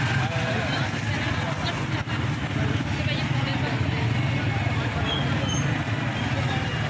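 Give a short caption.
Busy market-street din: many people talking at once over motorcycle and car engines running and passing close by.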